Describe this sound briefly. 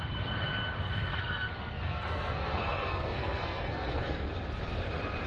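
Boeing 757 airliner on landing approach: its turbofan engines give a high whine over a steady low rumble.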